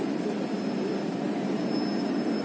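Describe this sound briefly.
Cabin noise inside a city bus under way: the bus's engine and running gear give a steady, loud drone.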